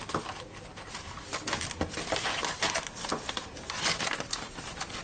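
Paper seed packets being flipped through and rustled in a plastic tub: an irregular run of light papery clicks and rustles, a little stronger about one and a half and three and a half seconds in.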